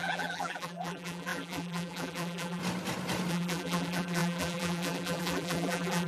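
Engine running steadily, with a rapid, even clatter over a low hum.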